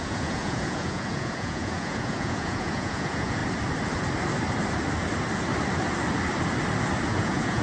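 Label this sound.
waterfall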